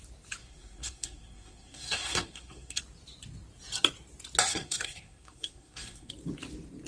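Two people eating rice and fish curry by hand: chewing and lip-smacking with many short clicks, and a few louder smacks or clinks against steel plates around the middle.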